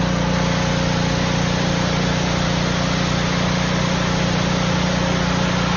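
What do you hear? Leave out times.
Gas pressure washer with a Honda GC190 single-cylinder four-stroke engine, running steadily under load, with the loud hiss of its fan-tip nozzle spraying water onto wooden deck boards.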